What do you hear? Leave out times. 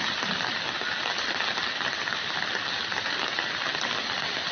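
Steady rain falling, an even hiss with scattered sharp ticks of drops.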